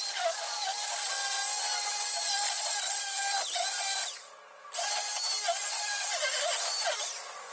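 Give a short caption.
Corded hammer drill boring out steel ball-joint rivets, running in repeated bursts that start and stop, with a whine that wavers in pitch, in sped-up timelapse playback.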